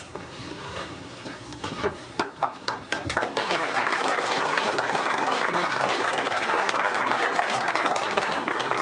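Audience applauding: a few scattered claps at first, building over about a second into full, steady applause from around three seconds in.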